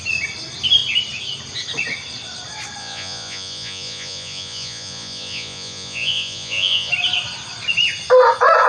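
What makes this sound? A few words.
rooster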